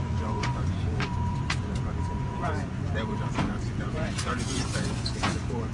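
Steady low rumble of road traffic, with indistinct voices of people talking and a few small clicks and knocks. A thin steady whine sounds on and off through the first half and stops about three and a half seconds in.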